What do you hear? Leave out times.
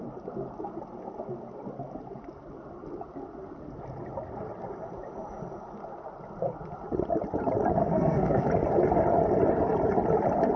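Underwater ambient noise.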